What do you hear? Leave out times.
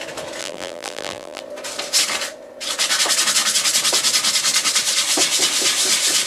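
Small CNC router's spindle running with a steady whine while its blunt metalwork bit cuts into MDF, with rasping and clicking as it goes.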